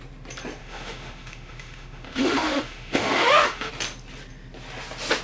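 Zipper on a Jack Wolfskin Freeman 65 backpack's stowable harness cover being pulled shut in two strokes, about two and three seconds in, with a shorter rasp near the end and fabric rustling between.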